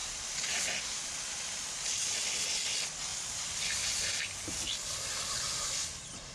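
Garden hose spraying water onto a crappie against the grain of its scales, hosing the soft scales off instead of scraping them with a knife. A steady hiss of spray that swells and eases as the stream is moved, dropping away near the end.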